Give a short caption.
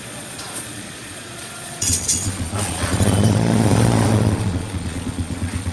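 Motorbike engine running with a rapid, even pulsing beat.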